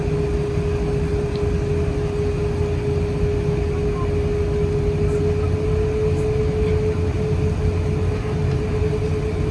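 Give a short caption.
Airbus A380 cabin noise while taxiing: a steady low rumble from the engines at low power.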